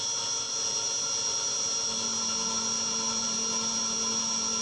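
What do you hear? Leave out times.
Mini vertical machining centre milling 6061 aluminium under coolant spray: a steady high-pitched spindle whine with cutting noise.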